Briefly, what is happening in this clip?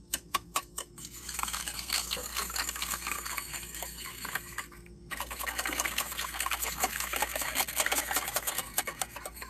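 Wire whisk beating eggs and sugar in a metal bowl: fast, rattling strokes of the wires against the bowl.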